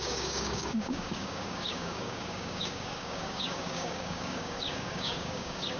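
Honey bees buzzing around the hives: a steady low hum, with faint short high chirps now and then.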